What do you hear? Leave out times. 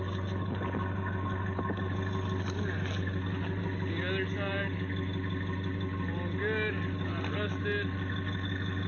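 Car engine, the 1969 Buick Electra's V8, idling steadily with an even hum. Faint voices are heard now and then.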